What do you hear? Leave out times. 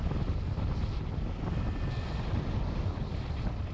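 Airflow buffeting the microphone of a camera carried by a paraglider pilot in flight: a steady, loud rush of wind noise, heaviest in the low end.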